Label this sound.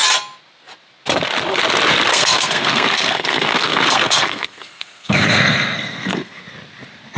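blowtorch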